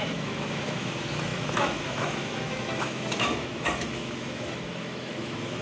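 Scattered metal clinks and taps from hand tools and bumper parts as a truck's front bumper is worked on, over a steady low hum.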